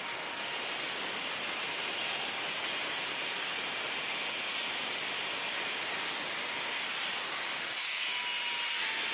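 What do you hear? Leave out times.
Vevor handheld pipe belt sander running with its abrasive belt wrapped around a rusty steel pipe, a steady motor whine over the hiss of the belt grinding off rust.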